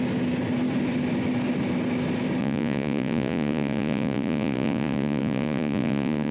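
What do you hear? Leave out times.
John Deere S790 combine heard from inside its cab, running while harvesting and unloading corn into a grain cart: a loud, steady machine drone with a constant hum over the rumble of the engine and threshing and unloading machinery.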